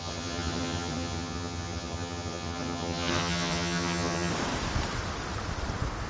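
Sea waves washing on the shore, with one wave breaking and surging louder about halfway through. Low wind buffeting on the phone's microphone underneath.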